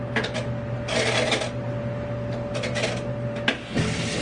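Clothes and hangers being handled: fabric rustling and scattered clicks, with a sharp click near the end, over a steady machine hum. Just before the end the hum drops and a rush like running water starts.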